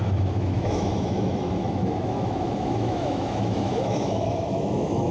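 Vliegende Hollander water coaster boat rumbling and clattering steadily along its track through the dark section, a constant loud vehicle rumble with a few faint creaking glides.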